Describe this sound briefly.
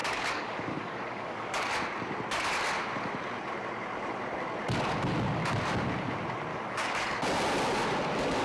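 Gunfire from a street firefight: single shots and short bursts at irregular intervals, some echoing, over a steady noisy background.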